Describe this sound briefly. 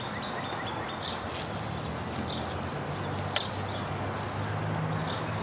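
A half lemon coated in baking soda rubbed back and forth over a plastic headlight lens, a scratchy rubbing with small clicks.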